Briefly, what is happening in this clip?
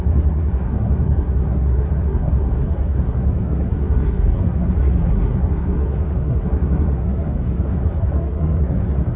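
Interior of an Alexander ALX400 double-decker bus on the move: its Volvo B7TL 7.2-litre diesel engine running under way with road and tyre noise.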